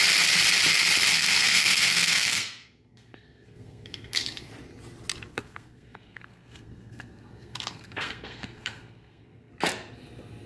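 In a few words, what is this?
coffee grinder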